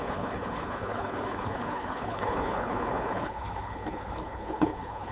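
A steady mechanical drone stops abruptly about three seconds in. A few light clicks and knocks follow over a faint electrical hum.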